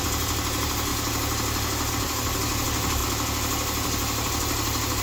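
Miniature railway locomotive's engine idling steadily, a constant low hum.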